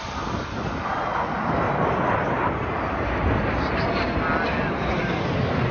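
Jet engines of Blue Angels F/A-18 Super Hornets pulling up vertically in formation, heard as a steady rushing noise with no clear pitch.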